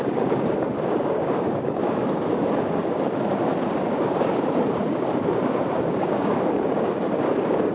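Steady rushing wind with small waves lapping and breaking on a pebble lakeshore.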